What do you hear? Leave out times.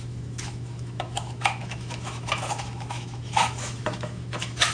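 Thin plywood panels clacking, tapping and scraping as they are handled and their tabs pushed into slots, in irregular light knocks, a few sharper than the rest, over a steady low hum.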